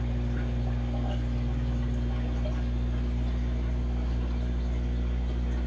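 Aquarium filter running: a steady electrical hum with water trickling and splashing.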